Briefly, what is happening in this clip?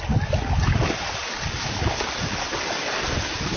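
Splashing and churning of a dense shoal of fish thrashing at the surface of shallow water, with gusty wind buffeting the microphone.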